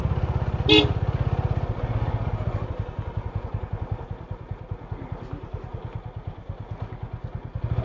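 Motorcycle engine running as the bike is ridden slowly, its firing strokes making an even rapid beat; it gets quieter in the middle and picks up again near the end. A brief beep about a second in.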